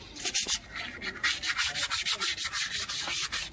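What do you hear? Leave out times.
A bullock's horn being scraped clean by hand.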